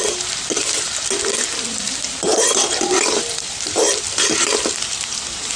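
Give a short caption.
Sliced red onions sizzling in oil in a metal kadai, with a metal spatula scraping and stirring them against the pan in repeated strokes.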